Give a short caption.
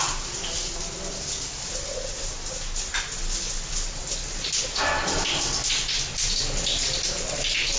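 Water running from a wall-mounted shower mixer and splashing over a hand held under it.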